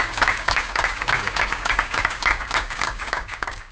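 Applause from a small audience and the speakers' panel, dense handclaps that thin out and fade away near the end.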